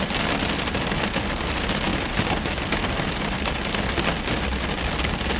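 Rain drumming on a car's roof and windows, heard from inside the car: a dense, steady patter of drops over a low rumble.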